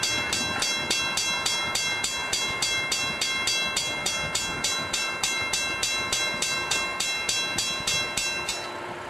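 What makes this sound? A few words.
crossing bell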